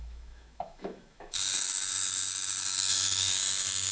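Rotary tattoo machine switched on about one and a half seconds in, then running with a steady buzz, its voltage turned down to about 6 for packing black. A few faint knocks of handling come before it starts.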